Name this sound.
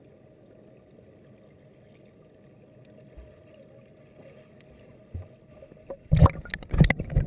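bubble jets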